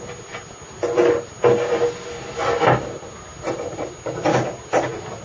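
Garrett ACE 250 metal detector sounding short low tones as a stack of copper coins is passed over its coil. The tones are broken up by rubbing and several sharp knocks of handling, the loudest about two and a half seconds in.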